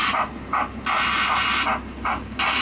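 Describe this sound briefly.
DCC sound decoder in a model steam locomotive, heard through its small onboard speaker, playing a slow, steady beat of hissing exhaust chuffs as it works a loaded coal train.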